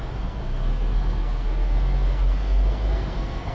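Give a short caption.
Car engine and tyres at low speed as the car creeps forward.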